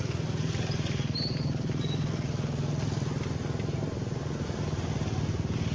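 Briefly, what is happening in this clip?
Small engine, like a motorbike's, running steadily with a low, rapid pulsing note.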